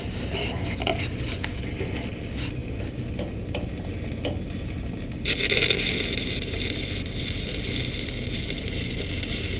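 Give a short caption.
Welding work on a steel crane boom.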